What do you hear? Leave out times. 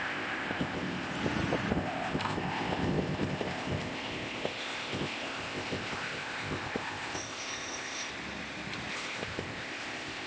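Engine running steadily under a wash of wind and water noise, with no break or clear change in pitch.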